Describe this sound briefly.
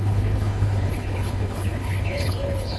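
Backyard chickens clucking softly.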